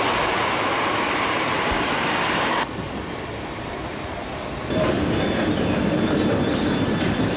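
Factory-floor machinery noise, a steady mechanical hiss and rattle. It drops suddenly about a third of the way in, jumps back louder with a faint high whine a little past halfway, and drops again near the end.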